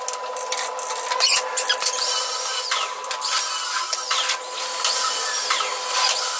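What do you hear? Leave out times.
A spanner clinking, knocking and scraping against the steel front axle and steering linkage of a tractor, in many short irregular strokes, over a faint steady high tone.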